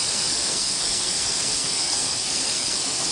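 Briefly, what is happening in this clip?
Waterfall.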